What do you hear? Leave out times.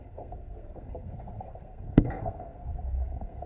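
Underwater water noise heard inside a shark-diving cage.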